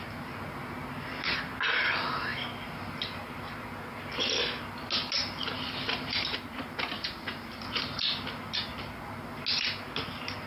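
Metal spoon and fork clicking and scraping against a plate as a steamed fish is picked apart: quiet, irregular short clicks, with a louder scrape about one and a half seconds in.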